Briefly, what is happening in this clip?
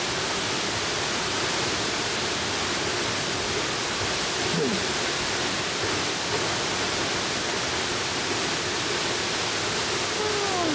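Tall waterfall plunging down a cliff: a steady, even rush of falling water.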